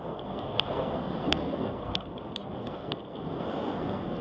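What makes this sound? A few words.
mountain bike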